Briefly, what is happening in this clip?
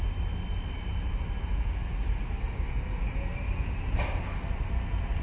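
Steady low rumble of the harbour.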